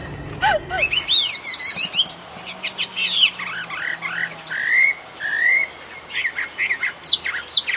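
Birds chirping: many short, high whistled chirps that sweep up and down in pitch, beginning about one and a half seconds in.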